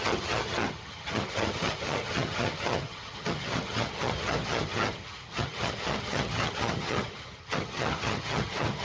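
Two wet leafy bath brooms (veniks) swishing and patting over a person's back in a quick, even rhythm of about three to four strokes a second, with a few short breaks.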